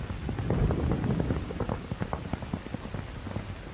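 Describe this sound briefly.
Worn 1930s optical film soundtrack.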